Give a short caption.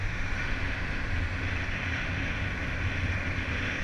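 Steady rush of wind and road noise on a helmet camera's microphone while cycling along a street with traffic.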